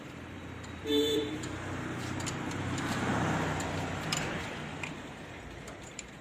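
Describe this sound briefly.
Workshop noise with sharp metal clinks from spanners working bolts on a car's gearbox.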